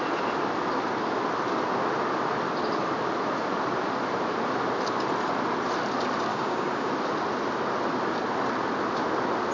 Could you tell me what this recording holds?
Soundscapes > Nature
Autumn field recording in a location where two different cultures merge. The sounds of resident birdsong, the sound of falling leaves, the occasional dog barking, and the occasional car passing by. Tascam DR05